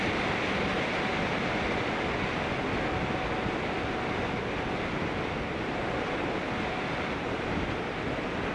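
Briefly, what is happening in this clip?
Steady rush of wind over the microphone of a camera riding on a moving bicycle.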